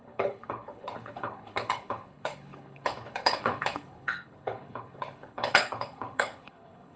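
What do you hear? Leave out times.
Metal spoon scraping and tapping inside a glass bowl, emptying grated cassava into a plastic blender jar.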